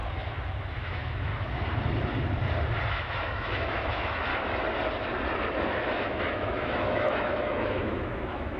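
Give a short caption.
Boeing 787-9 Dreamliner's twin turbofan engines at takeoff thrust.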